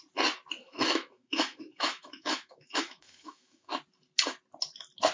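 Close-miked crunchy chewing of raw cucumber slices, a crisp crunch about twice a second.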